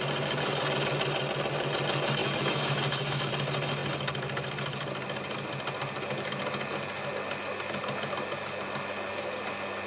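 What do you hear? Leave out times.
Home-made milling attachment driven by a 200 W treadmill DC motor, its 12 mm HSS three-flute end mill cutting hard steel bar on a Myford ML7 lathe: a steady motor and spindle sound with the noise of the cut.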